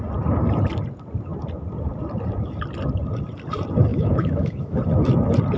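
Water splashing and dripping against the side of a small outrigger boat as a clump of seaweed tangled on a fishing line is lifted and worked at the surface.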